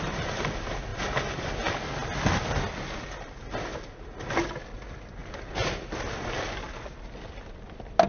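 Black plastic rubbish bags rustling and crinkling in irregular bursts as they are handled and rummaged through, with a sharp knock near the end.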